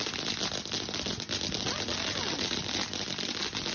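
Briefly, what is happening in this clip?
Ground fountain fireworks spraying sparks, giving a dense, continuous crackling that keeps up at a steady level.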